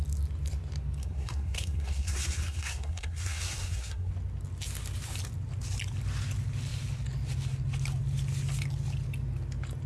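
Close-miked biting, crunching and chewing of crispy cheese-seasoned Korean fried chicken, with many short crunches. Under it, a steady low rumble from a passing train.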